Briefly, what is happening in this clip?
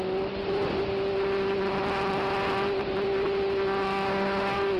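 A radio-controlled model plane's motor and propeller running at a steady high pitch, heard from on board with wind rushing over the airframe.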